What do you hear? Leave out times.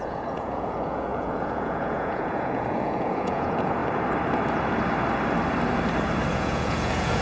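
A 1930s-style sedan drives up, its engine and tyre noise growing louder.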